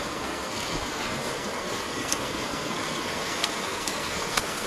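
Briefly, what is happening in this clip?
River current rushing steadily around a wading angler.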